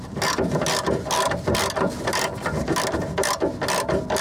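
Socket ratchet clicking in quick runs as it swings back and forth, undoing a 13 mm brake caliper carrier bolt through a long 13 mm socket.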